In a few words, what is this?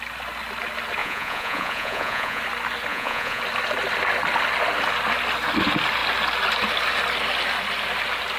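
boat wake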